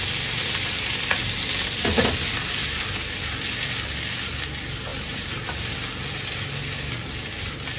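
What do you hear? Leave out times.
Sliced wiener sausages sizzling in oil in a frying pan, with chopsticks clicking against the pan a few times.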